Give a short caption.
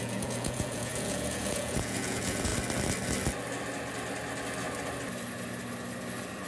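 A 36-inch band saw running with no cut being made: a steady motor hum and the whir of the blade and wheels.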